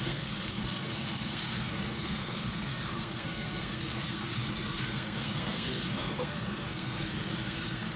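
Kitchen range hood fan running steadily, with a tomahawk steak sizzling as it sears in a hot pan. The sizzle thins out about eight seconds in as the steak is lifted from the pan.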